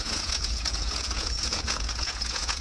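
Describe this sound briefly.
A load of metal bicycles being crushed in a crusher: their frames and wheels crunch, clink and snap over a steady machine noise.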